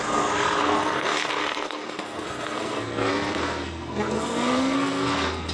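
Pickup truck doing a burnout: the engine is held at high revs, then dips and climbs again a few times in the second half, over the hiss of spinning rear tires on pavement.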